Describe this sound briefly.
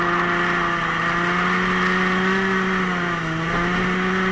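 Nissan 350Z's V6 engine heard from inside the cabin, revs rising and falling again and again through drifts, over a steady squeal of tyres sliding on the wet tarmac.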